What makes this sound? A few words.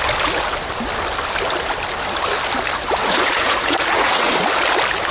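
lake waves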